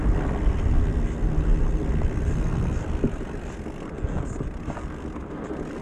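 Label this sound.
vehicle engine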